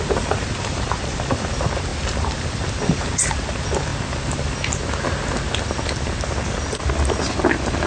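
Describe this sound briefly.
Pot boiling over a wood fire: scattered small pops and crackles over a low steady hum.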